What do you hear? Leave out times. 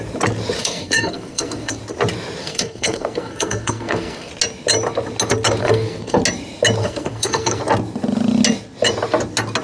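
High-lift jack being pumped, its handle and climbing pins clacking in an irregular run of sharp metal clicks as the jack foot presses down on a tyre sidewall to break a stubbornly stuck bead off the rim.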